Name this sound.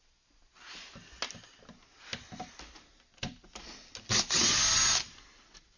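cordless drill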